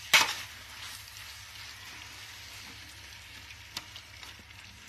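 Marinated chicken sizzling as it fries on high flame in a metal pot while a metal ladle stirs it. The ladle scrapes sharply against the pot about half a second in, and knocks more lightly near four seconds and again at the end.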